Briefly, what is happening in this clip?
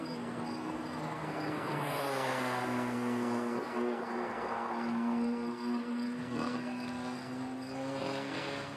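Cars lapping a race track: engine notes rising under throttle and dropping at gear changes and lifts, with more than one car heard at once.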